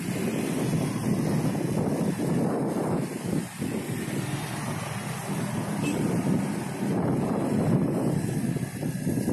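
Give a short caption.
Steady road noise from riding through busy street traffic: engine and tyre rumble from the vehicle carrying the microphone and the cars and motorcycles around it.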